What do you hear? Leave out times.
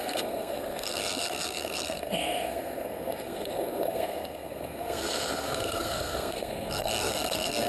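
Shallow water sloshing and splashing around a wading angler, with fabric rubbing against the camera and a few sharp knocks.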